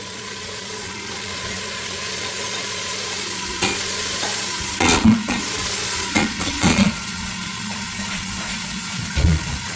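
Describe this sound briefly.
Stainless steel pot, lid and kitchen utensils knocking and clinking as they are handled, many separate sharp knocks.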